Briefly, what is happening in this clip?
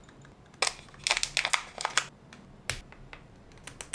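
Plastic model kit being built: sprue nippers clipping parts off the runner and hard plastic parts clicking together.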